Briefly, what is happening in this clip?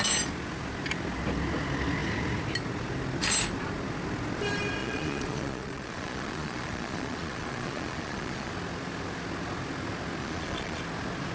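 Metal tools and gear parts clanking at a gear-cutting machine being set up by hand, over a steady workshop hum.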